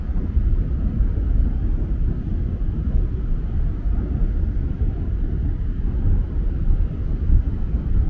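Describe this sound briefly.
Low, steady rumble while riding a long London Underground escalator.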